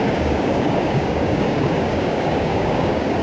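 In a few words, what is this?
river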